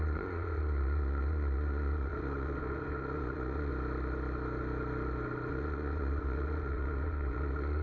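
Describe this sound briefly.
Steady engine drone, even in level.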